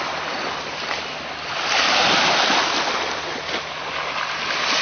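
Small waves washing up onto a sandy shore, the surge swelling about two seconds in and again near the end.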